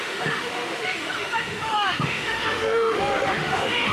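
Children's voices calling and shouting to each other across a football pitch, faint and distant, in short high-pitched calls.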